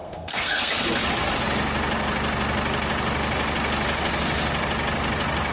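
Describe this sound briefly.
A van's engine starting.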